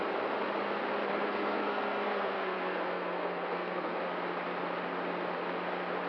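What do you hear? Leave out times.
A radio-controlled model Cessna 188 in flight, heard from on board: steady wind rush over the airframe with the hum of the motor and propeller.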